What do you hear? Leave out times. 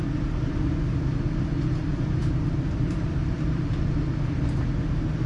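Steady cabin noise inside a Boeing 787-9 moving slowly on the ground.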